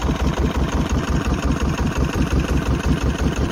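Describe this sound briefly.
Fishing boat's engine running steadily at idle, an even low pulsing throb.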